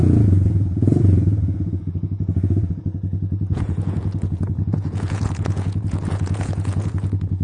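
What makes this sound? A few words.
motorcycle engine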